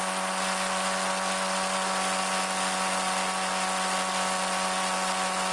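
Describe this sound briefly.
Suzuki GSX-R600's inline-four engine running at a steady cruise.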